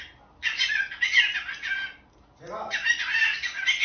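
Cockatiel chattering in a warbling, speech-like voice, in two bouts of about a second and a half each with a short pause between.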